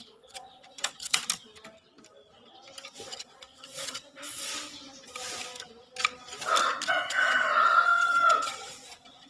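Green junglefowl cock crowing once, a loud hoarse call of about two seconds that comes a little past halfway and ends abruptly. Before it, scattered light taps and soft low calls.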